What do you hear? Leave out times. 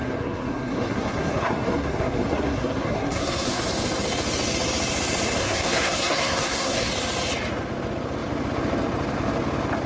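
Homemade bench circular saw ripping long timber boards.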